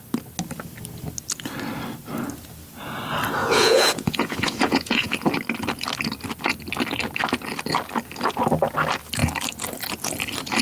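Close-miked wet eating sounds: a few light clicks of chopsticks in the creamy sauce, a loud slurp about three and a half seconds in, then dense, sticky, wet chewing of chewy kiri mochi in cream sauce with bacon and green chili.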